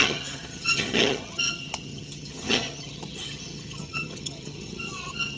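Outdoor playground ambience: scattered children's voices and calls at a distance, with a few short high chirps, over a steady low hum.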